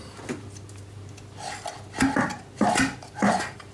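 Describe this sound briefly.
A Mercury 3.3 hp two-stroke outboard powerhead being turned over by hand by its flywheel, to check that the crank spins freely after reassembly.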